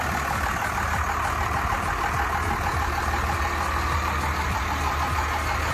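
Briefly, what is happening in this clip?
1995 Dodge Ram 3500's Cummins 5.9 12-valve inline-six turbodiesel idling steadily.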